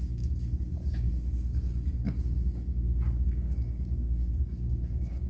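Mother cat purring steadily and low, with a few faint wet clicks of her licking.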